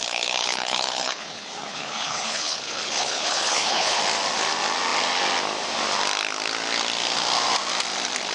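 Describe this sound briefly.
Several racing ATV engines revving hard around a dirt oval, their pitch rising and falling as they accelerate and back off through the turns.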